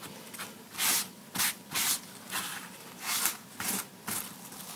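Paper towel wiping across a carved leather phone cover, about eight short swishes at uneven spacing, as excess antique paste is wiped off the raised surface.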